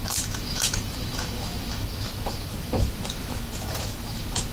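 Rabbit biting into a piece of raw carrot: two sharp crunches within the first second, then a few fainter clicks as it chews.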